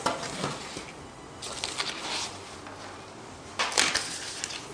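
Corrugated cardboard packing sheets being handled, scraping and rustling as they slide and are lifted off. There are a few short scrapes, a longer rustle, and the loudest scrape about four seconds in.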